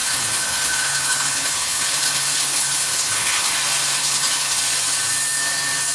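CNC milling machine's spindle driving a carbide end mill through canvas Micarta laminate: a steady hiss with a thin high whine held at one pitch.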